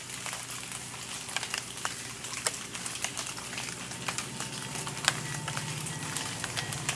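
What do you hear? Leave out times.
Steady rain falling.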